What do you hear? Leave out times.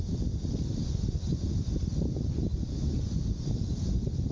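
Wind buffeting the microphone.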